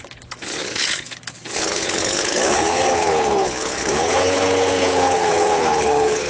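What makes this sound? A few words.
leaf blower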